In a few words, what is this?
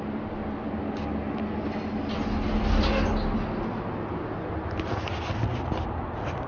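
elevator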